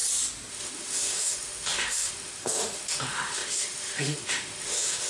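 Felt-tip pen strokes scratching on notebook paper, faint and intermittent, with a sharp knock a little under three seconds in and a brief vocal sound about four seconds in.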